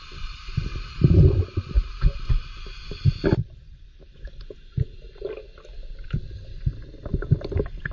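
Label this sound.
underwater swimming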